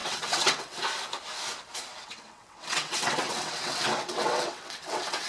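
Paper pattern sheets rustling and crinkling as they are handled and shuffled, in uneven bursts with a short lull about halfway through.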